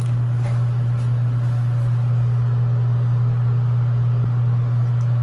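A loud, steady low hum, with a few faint clicks over it.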